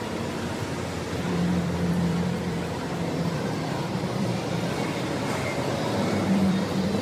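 Outdoor city-centre street ambience: a steady wash of distant traffic noise. A low hum swells about one and a half seconds in and again near the end.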